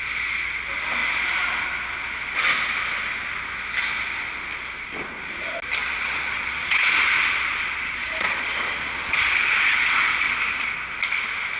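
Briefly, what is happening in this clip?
Hockey skate blades scraping and carving on rink ice, with a few sharp knocks from sticks and puck scattered through.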